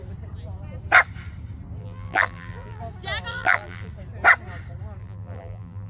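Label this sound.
dog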